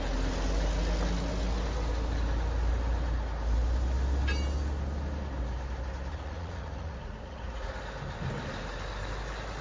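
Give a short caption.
Heavy engine running unevenly, like a truck or digger.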